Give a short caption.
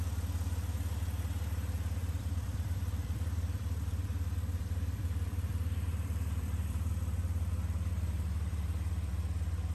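A 2005 Jeep Wrangler TJ's 4.0-litre straight-six engine idling steadily.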